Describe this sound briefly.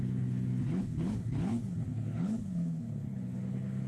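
Lamborghini Diablo VT's V12 engine idling, blipped repeatedly on the throttle so the note rises and falls, sometimes in quick runs of several blips.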